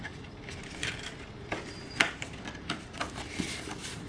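Sheets of cardstock being handled and laid down on a paper-crafting mat: a handful of light taps and soft paper rustles.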